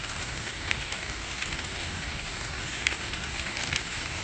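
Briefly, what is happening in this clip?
Steady rain falling, with scattered drops tapping close by.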